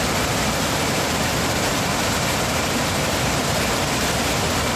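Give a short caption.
Shallow rocky stream flowing over stones and small cascades: a steady, even rush of water that does not change.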